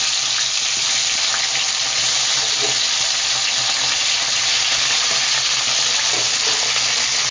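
Hilsa fish heads frying in hot oil in a metal wok: a steady sizzle, with a metal spatula touching the pan now and then. The sound cuts out abruptly for about half a second near the end.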